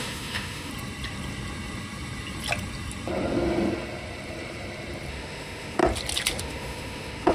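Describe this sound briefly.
Broth dripping and splashing in a stainless-steel pot while ingredients go in, with a run of sharp clinks and taps on the metal.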